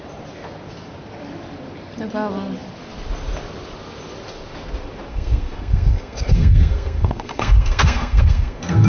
Speech > Conversation / Crowd
the floor sounds
floor, poeple, talking